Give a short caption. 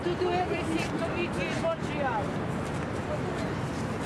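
Several people talking over one another, indistinct chatter from a small group, over a steady low background noise.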